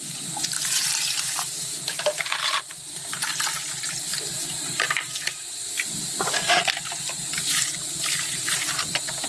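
Liquid sloshing and splashing in a plastic basin as a gloved hand stirs a mixture of molasses and warm water, with many small irregular splashes.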